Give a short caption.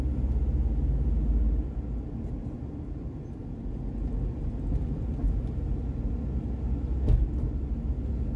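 Steady low rumble of a vehicle driving along a street among cars and motor scooters.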